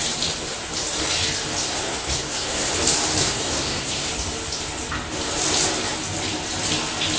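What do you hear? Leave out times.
Shower water running and splashing, a steady rush with uneven spatter.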